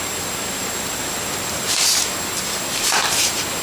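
Two short bursts of rustling and clicking, about two and three seconds in, from the camera being handled and moved, over a steady hiss.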